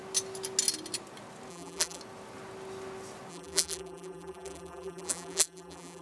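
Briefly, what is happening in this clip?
Chrome-plated metal dental lab articulator being handled as its upper and lower frames are fitted together: about a dozen scattered sharp metal clicks and clinks, two of them louder, over a steady hum.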